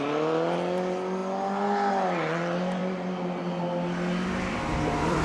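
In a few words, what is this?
race car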